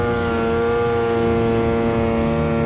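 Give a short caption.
Snowmobile engine running at a steady high speed while riding, its pitch holding level with small wavers.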